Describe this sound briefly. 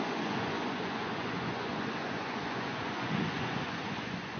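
Ocean waves rushing along the side of a sailing cruise ship, with a wind hiss, heard from an enclosed cabin balcony. The sound comes in two long swells.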